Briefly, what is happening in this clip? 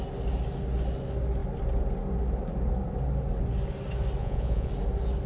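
A sportfishing boat's engines running steadily with a low, even hum, with water churning along the hull and in the wake.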